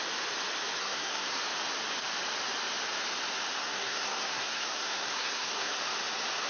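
Iguazu Falls: the many cascades of the Iguazu River making a steady, loud rush of falling water, coming in abruptly at the start.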